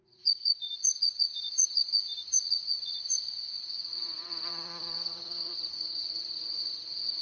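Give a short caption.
Steady, high chirring of crickets in a meadow, with scattered short bird chirps and a few other brief animal calls and a click over it.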